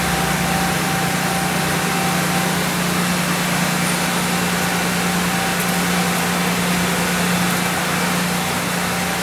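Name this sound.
CNC lathe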